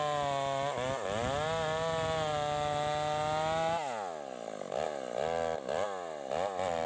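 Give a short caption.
Stihl MS 381 two-stroke chainsaw with its muffler opened up, revved hard and let back down over and over.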